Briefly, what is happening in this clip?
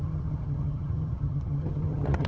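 Yamaha Tracer 900 GT's three-cylinder engine running at a steady cruise under a loud, even rush of riding wind on the camera microphone.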